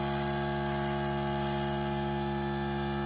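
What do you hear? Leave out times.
Steady hum of an electric motor running, many even tones held without change.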